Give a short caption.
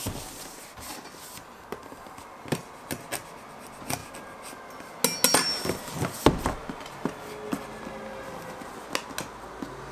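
Plastic shrink-wrap on a cardboard box being slit with a knife and peeled off, crinkling and crackling in irregular bursts. Later the cardboard box is handled and its top opened, with a few knocks on the table.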